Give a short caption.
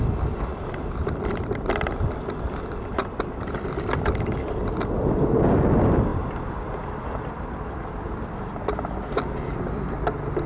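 Bicycle being ridden, rattling and clicking irregularly from a worn drivetrain. The owner says the shot bottom bracket, worn rear sprocket and chain make it sound like a bucket of bolts. Road and wind rumble run underneath.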